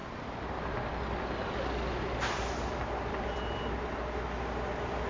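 City street traffic: a steady low rumble of passing vehicles, with a short burst of air hiss about two seconds in, typical of a bus or truck's air brakes, and a brief high beep about a second later.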